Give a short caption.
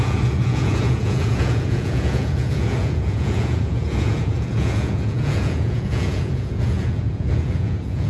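Diesel locomotive engine running with a deep, steady rumble beside a train.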